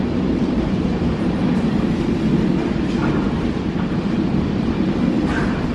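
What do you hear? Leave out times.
Steady low mechanical drone with a faint hum in it, heard inside an airport jet bridge.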